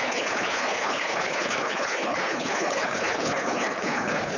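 A roomful of a few dozen seated people clapping steadily, the applause dying away at the very end.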